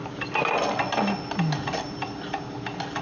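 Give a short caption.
ELENKER low-temperature Stirling engine sitting on a mug of hot tea, running.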